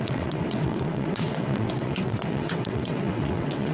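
Wood campfire crackling: irregular sharp pops and snaps over a low steady hiss of burning.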